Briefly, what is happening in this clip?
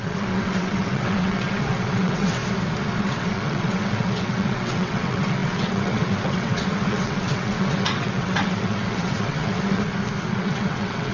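Battered chicken deep-frying in a large wok of oil: a steady sizzle over a low steady hum, with a few sharp clinks of metal tongs and utensils.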